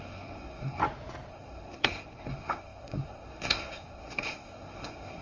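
Glossy paper pages of a thick hardcover comic omnibus being turned by hand a few at a time: a series of faint, short paper flicks and swishes at irregular intervals.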